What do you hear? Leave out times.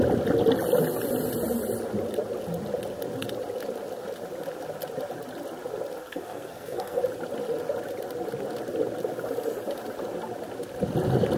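Underwater sound of a scuba diver breathing through a regulator.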